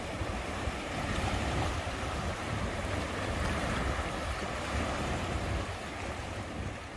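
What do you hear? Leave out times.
Surf washing onto a sandy beach, with wind buffeting the microphone as a low rumble.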